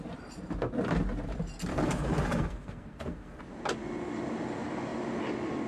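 Knocks and clatter of equipment being handled at the cabin door of a rail track machine. About three and a half seconds in, a sharp click gives way to the steady hum of the Plasser & Theurer SFM Compact ballast regulating and stabilising machine running, with a few held tones.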